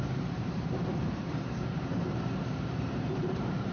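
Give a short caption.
Inside an LRT-2 electric train car running along the elevated track: a steady rumble of wheels and motors with light rattles and knocks.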